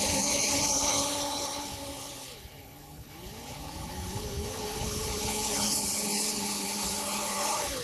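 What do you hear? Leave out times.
Small two-stroke engine of a 1/5-scale RC car revving up and down as it is driven, its pitch climbing and falling again and again. It drops away briefly several times when the throttle is let off.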